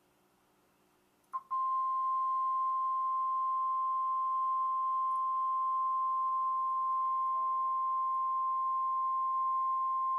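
NOAA Weather Radio 1050 Hz warning alarm tone, played through a weather radio receiver: one steady tone lasting about ten seconds, starting about one and a half seconds in and cutting off just before the end. It signals that a warning message, here a tornado warning, follows.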